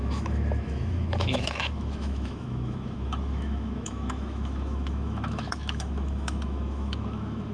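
Handling noise in a car's engine bay: a cluster of light rattles about one and a half seconds in, then single sharp plastic-and-metal clicks, over a steady low rumble.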